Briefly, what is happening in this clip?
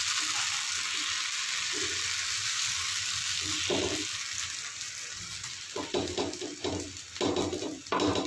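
Rice-flour and urad-dal batter sizzling on a hot oiled pan.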